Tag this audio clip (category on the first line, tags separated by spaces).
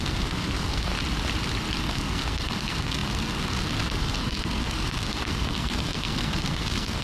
Soundscapes > Nature
alice-holt-forest Dendrophone modified-soundscape